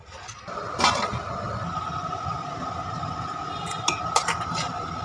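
A steel bowl and utensils clinking against a stainless steel cooking pot: one clink about a second in, then a few quick clinks near the end as the bowl is tapped against the pot while curd is added. A steady hum runs underneath.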